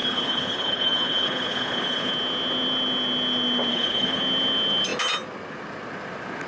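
JCB 3CX 14 backhoe's cab warning buzzer sounding a steady high beep over the running diesel engine, signalling that the backhoe is being worked from the forward seat. The beep cuts off with a click about five seconds in, leaving the engine running.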